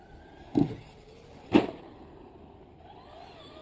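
Traxxas radio-controlled truck on asphalt: two sharp knocks about a second apart stand out loudest, and near the end a wavering whine rises and falls.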